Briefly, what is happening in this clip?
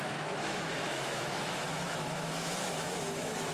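Dirt-track semi-late model race cars' V8 engines running hard under race power, a loud continuous roar whose pitch wavers up and down as the cars circle the track.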